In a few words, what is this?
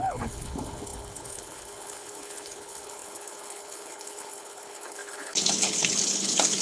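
frying food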